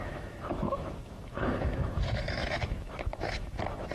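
Scissors snipping through a cast latex rubber mask, faint, with a few small snips about a second in and more of them in the second half.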